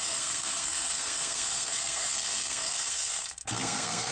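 ACDelco 1/2-inch brushless cordless ratchet running steadily, spinning out a bolt of a car's under-engine splash shield. It stops briefly about three and a half seconds in, then runs again.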